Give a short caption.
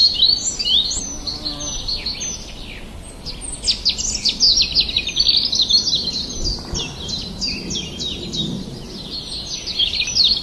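Birds chirping faintly, many short, quick calls overlapping almost without a break.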